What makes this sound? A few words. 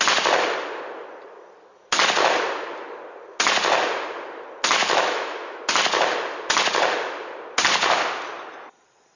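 shotgun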